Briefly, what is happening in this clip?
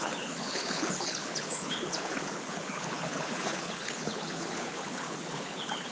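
Shallow creek water running steadily over sandy riffles, with a few faint bird chirps.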